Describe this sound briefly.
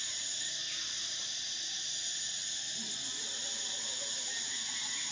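Cicadas singing in a continuous high-pitched drone, with a lower steady buzz beneath it.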